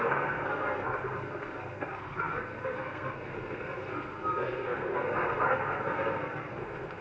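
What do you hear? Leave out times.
Theatre audience laughing, heard on an old narrow-band recording.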